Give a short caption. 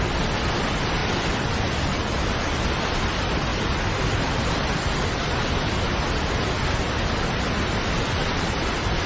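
Steady, unbroken rush of a large waterfall in heavy flood, masses of white water pouring over rocky ledges, the noise even across low and high pitches.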